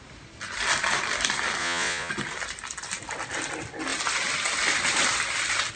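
Plastic packaging crinkling as it is handled, in two stretches with a short break about three seconds in.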